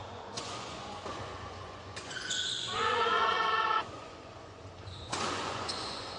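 Shuttlecock struck back and forth by badminton rackets during a doubles rally, about four sharp hits echoing in a large hall. The loudest sound is a player's drawn-out shout of about a second and a half between the second and third hits.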